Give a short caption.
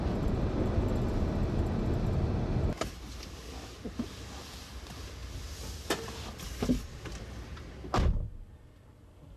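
Steady road and engine noise of a car being driven, a low rumble with hiss on top.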